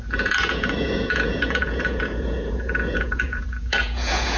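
A slow, steady inhalation through the mouthpiece and corrugated tubing of a Voldyne incentive spirometer: a faint airy draw with light clicks from the device. This is the slow inspiratory pull meant to hold the flow cup in the best range while the piston rises. A click about four seconds in is followed by a brighter hiss of air.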